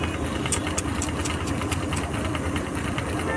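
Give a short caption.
A vehicle engine idling steadily, heard from inside the cab.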